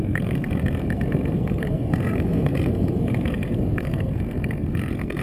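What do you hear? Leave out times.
Radio-controlled model plane's motor and propeller, heard from a camera on board, running at a steady pitch over rushing wind noise.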